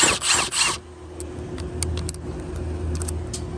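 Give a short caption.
Steady low hum of an idling vehicle engine, with light metallic clicks and rattles as a hex bit is handled in the quick-release chuck of a Milwaukee M18 Surge impact driver whose wire retaining spring has worked loose.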